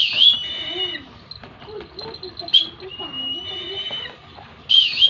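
Young eagle calling repeatedly: three sharp high calls, each running into a long, thin, drawn-out whine.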